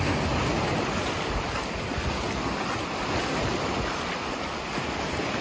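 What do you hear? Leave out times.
Small surf waves washing up and running back over the sand in a steady wash, with wind buffeting the microphone.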